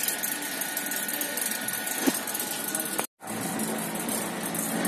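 Electric potter's wheel running, its electric motor and belt drive giving a steady hum with a thin high whine. The sound drops out for a moment a little over three seconds in, then carries on.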